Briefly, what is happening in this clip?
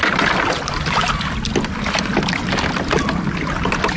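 Scattered light clicks and knocks of hands working at a bait bucket and gear on a plastic fishing kayak, over a steady rush of wind and water.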